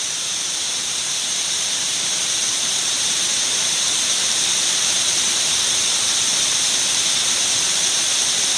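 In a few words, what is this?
waterfall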